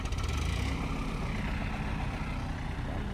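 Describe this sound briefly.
Farmtrac 45 tractor's three-cylinder diesel engine working under load as it drags a sand-laden trolley out of a soft pit. The engine runs steadily.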